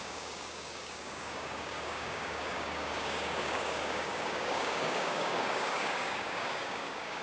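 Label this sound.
ocean waves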